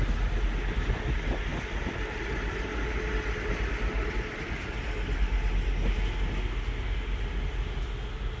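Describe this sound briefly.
Steady low engine rumble of a high-speed ferry under way, with a wash of broad background noise.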